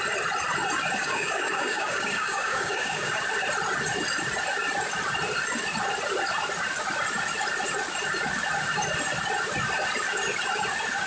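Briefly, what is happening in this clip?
Heavy rain falling on garden foliage, with water streaming off a roof edge: a dense, even downpour that gradually eases and grows quieter.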